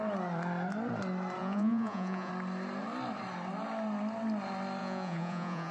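A classic Lada saloon rally car's engine revving hard, its pitch rising and falling again and again, about once a second, as the driver works the throttle while drifting the car through a bend.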